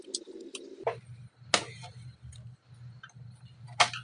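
Clicks and ticks of plastic and metal laptop parts being handled during reassembly: a few small ticks as the motherboard is seated in the HP 2000's base, then two sharp clicks about two seconds apart as the palmrest top case is pressed into place, over a low steady hum.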